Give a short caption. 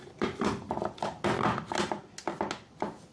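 Plastic knocks and clattering as a food chopper's white plastic top unit is handled and fitted onto its bowl, with no motor running.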